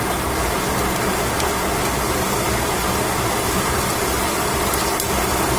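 Steady hiss of vegetables steaming and sizzling in a covered pan, with one sharp pop about five seconds in.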